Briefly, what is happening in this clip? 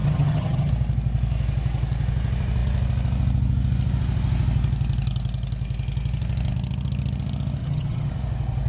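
Harley-Davidson touring motorcycle's V-twin engine running through slow, tight cone maneuvers, its revs rising and falling with the throttle throughout.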